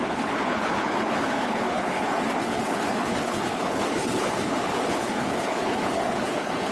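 Keihan 7200-series electric commuter train passing close by at speed: a steady, loud rush of wheels on rails and running gear.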